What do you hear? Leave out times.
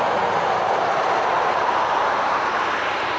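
Road traffic passing nearby.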